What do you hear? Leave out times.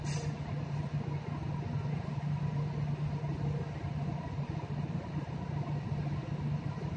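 Steady low machinery hum aboard a ship under way, unchanging throughout.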